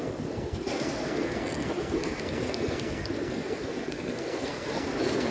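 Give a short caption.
Wind buffeting the microphone, with sea waves washing against rocks underneath.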